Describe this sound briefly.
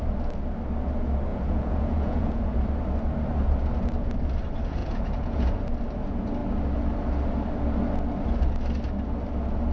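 Bova FHD coach's diesel engine and drivetrain pulling on the road, heard from inside the cab as a steady low rumble. The engine note steps several times as the ZF AS-Tronic 12-speed automated gearbox is shifted through its gears by hand.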